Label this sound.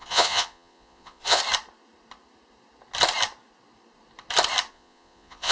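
camera shutter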